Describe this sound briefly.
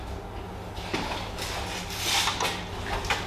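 Scattered clicks and knocks of the metal blade-guide fittings on a Felder FB 510 bandsaw as the locking knobs are loosened, turned and tightened, over a steady low hum.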